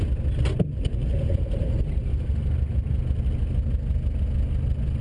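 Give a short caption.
Minibus taxi's engine running with a steady low rumble, heard from inside the cabin.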